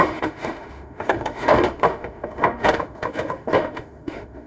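Irregular clicks and knocks of a hard plastic cover being flexed and pressed into place over an exercise bike's flywheel, with one sharp snap near the end.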